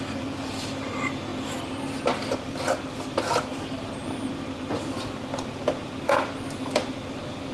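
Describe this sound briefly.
A hard plastic accessory case being handled and turned over: scattered light clicks and taps of the plastic and the metal-shanked bits in it.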